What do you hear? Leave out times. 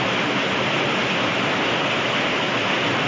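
Heavy monsoon rain pouring down, a loud, steady, unbroken hiss of rain on roofs, cars and pavement.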